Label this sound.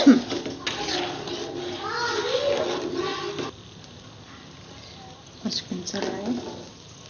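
speech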